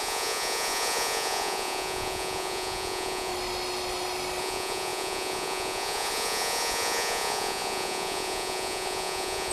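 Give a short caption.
Magnetic drill's electric motor running as it bores through a steel truck frame rail, lubricated with cutting fluid.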